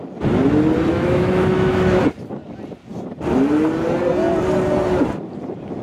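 A cow-moo horn on the Milka cow boat sounds two long moos of about two seconds each. Each moo swoops up at the start, holds, and bends down at the end. Wind buffets the microphone between and after them.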